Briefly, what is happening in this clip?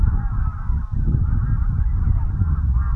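A flock of geese calling, many overlapping honks, over a steady low rumble.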